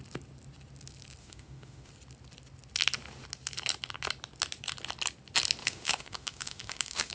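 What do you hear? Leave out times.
Thin plastic wrapping on packets of soft modelling clay crinkling and tearing as it is peeled open by hand. Scattered crackles.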